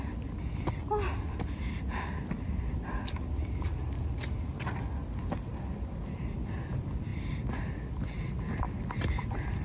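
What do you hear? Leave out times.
A trail runner's irregular footsteps and small knocks of the handheld phone over a steady low rumble of wind on the microphone.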